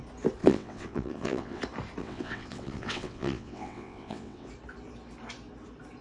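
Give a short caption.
Clicks, knocks and creaks of plastic as the collapsible tub of a folding portable washing machine is gripped and pulled at by hand.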